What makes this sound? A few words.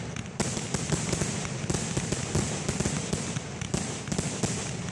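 fireworks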